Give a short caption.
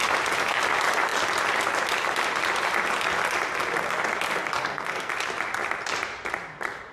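Audience applauding, starting all at once and holding steady.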